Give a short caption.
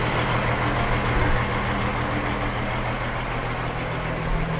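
Kenworth W900 semi truck's diesel engine running on the highway, heard from the truck itself; it grows louder.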